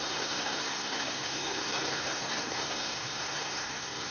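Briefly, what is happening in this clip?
Spinach luchi deep-frying in hot oil in a steel kadai, sizzling steadily.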